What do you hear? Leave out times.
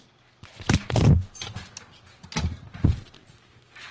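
Breville stand mixer's motor running steadily with the flat beater turning in the steel bowl.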